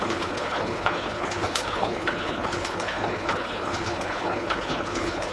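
Elliott 10M metal shaping machine cutting an aluminium block, running with a steady hum and a regular click about every two-thirds of a second.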